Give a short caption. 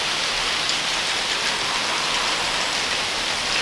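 Steady rain falling, a dense even hiss with scattered individual drops ticking through it.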